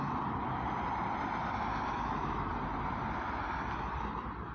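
Road traffic noise: a vehicle going by on the street, a steady rush of tyre and engine noise that slowly fades toward the end.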